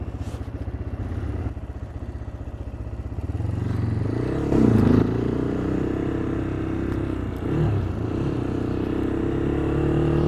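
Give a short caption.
CFMoto motorcycle engine idling steadily.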